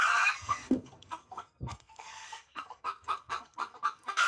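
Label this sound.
chicken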